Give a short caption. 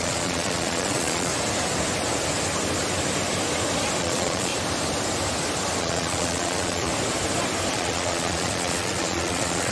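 Steady rushing water, an even hiss with no pitch to it.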